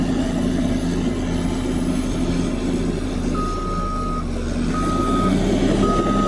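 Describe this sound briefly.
Heavy earthmoving machinery running steadily, the engine note shifting with load, while a reversing alarm beeps in two runs.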